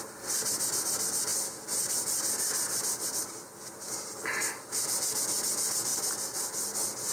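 A cloth rubbing quickly over a plastic rocket nose cone, wiping off sanding dust after the filler putty has been sanded. It comes in three bursts of rapid strokes, several a second, with a pause near the middle.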